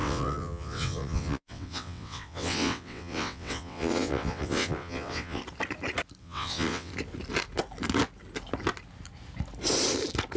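Close-miked ASMR eating sounds: a man biting and chewing food, with crisp, crunchy bites that come in irregular bursts. The sound drops out for an instant about one and a half seconds in, at a cut between clips.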